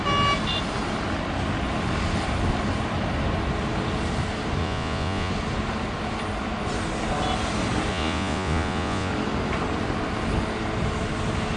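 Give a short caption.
Diesel engines of a crawler excavator and dump trucks running steadily under load as dirt is loaded.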